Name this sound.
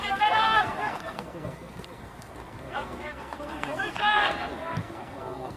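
shouting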